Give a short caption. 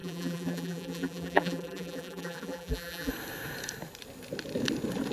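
Scuba diver's regulator exhaust.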